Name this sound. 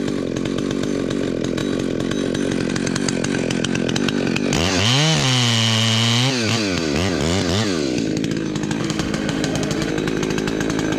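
chainsaw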